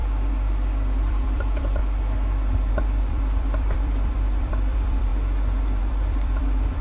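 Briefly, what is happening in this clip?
A few sharp, isolated plastic and metal clicks from a washing-machine motor's carbon-brush holders being handled and clipped back in, over a steady low background hum.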